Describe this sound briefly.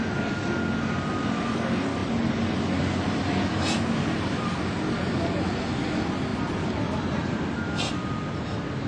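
Steady outdoor city background noise like distant traffic, with faint snatches of voices and a few sharp clicks spread through it.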